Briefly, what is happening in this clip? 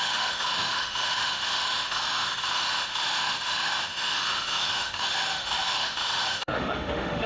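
Metal chain rattling steadily as a hand-chain hoist is pulled, with a fast run of small clicks.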